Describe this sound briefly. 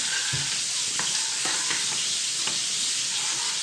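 A metal spoon stirring and scraping around a stainless steel saucepan of orange sauce, with occasional short knocks against the pan. Underneath runs a steady sizzle of duck fillets searing in butter on high heat.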